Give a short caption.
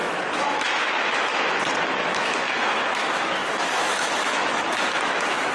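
Hockey warm-up on an indoor rink: skate blades scraping the ice and pucks clacking off sticks and boards, many sharp knocks over a steady arena hubbub.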